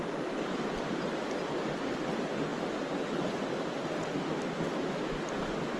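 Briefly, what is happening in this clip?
Shallow river running over stones, a steady rushing of water.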